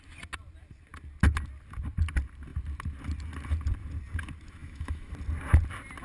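Handling noise on an action camera's microphone: uneven low rumbling buffets with sharp knocks and clicks, the loudest about one and a half seconds in and again just before the end, as the camera is picked up and moved.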